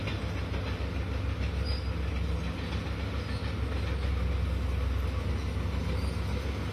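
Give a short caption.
Diesel engines of a loaded log truck and the crawler bulldozer pushing it up a steep dirt grade, both working hard.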